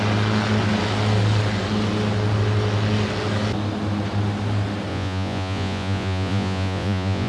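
An engine running steadily, a low droning hum with a strong even pitch under a hiss of noise.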